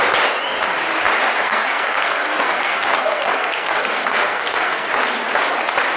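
A large audience applauding, a dense steady patter of many hands clapping.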